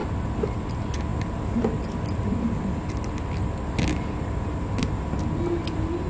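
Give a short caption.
Light, scattered clicks and taps of a small metal screw, a precision screwdriver and a 3D-printed plastic motor mount being handled and fitted to a small DC motor.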